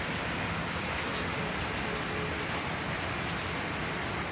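Steady rain falling on trees and foliage, an even hiss that keeps the same level throughout.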